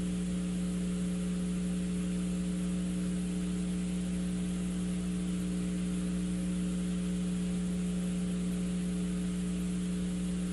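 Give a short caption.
Steady low electrical hum with a faint even hiss and nothing else: an idle audio line.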